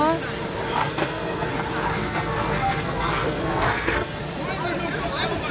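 Several people talking and calling out over a steady low rumble, with one voice calling out in a sliding pitch right at the start.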